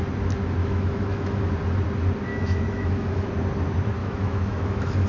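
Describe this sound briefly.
Steady low drone of restaurant kitchen machinery, with a constant hum tone above it. Now and then there are light taps and clinks as a knife cuts marinated chicken on a stainless steel counter.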